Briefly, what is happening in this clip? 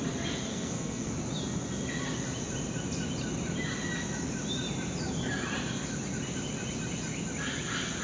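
Rainforest ambience: a steady high-pitched insect drone with many short chirps and calls scattered through it, over low steady background noise.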